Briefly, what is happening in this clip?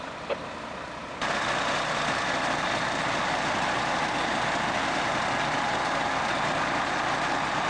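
Fire engine's engine running loud and steady.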